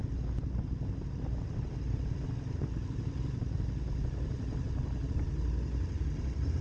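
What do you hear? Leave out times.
Motorcycle engine heard from the bike while riding, under heavy wind noise.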